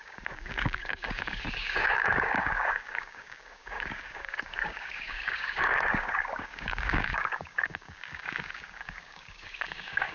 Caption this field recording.
Recording made with a contact microphone under the stones of the beach